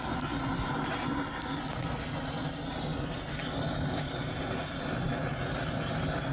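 Wood fire burning under a cooking pot: a steady rumbling hiss with scattered small crackles.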